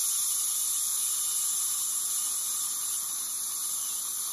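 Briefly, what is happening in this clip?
High-speed dental handpiece cutting a lower molar.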